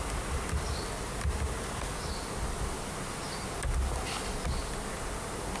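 Scattered clicks from a computer keyboard and mouse as the cell labels are typed, several sharp taps a second or so apart, over a low buzzing hum.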